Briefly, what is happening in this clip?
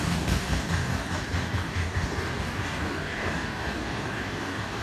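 Freight train's autorack cars rolling past, a steady rumble with repeated wheel clicks over the rail joints.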